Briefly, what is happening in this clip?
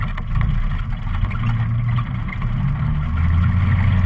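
ATV engine running as the quad is ridden, its pitch stepping up and down with the throttle.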